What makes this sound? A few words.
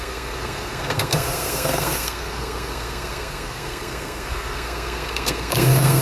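cordless driver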